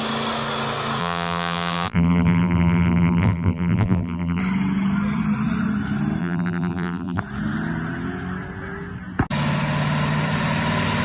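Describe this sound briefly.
Diesel V8 pickup engine running hard in three abruptly cut clips. A steady high-rev run comes first.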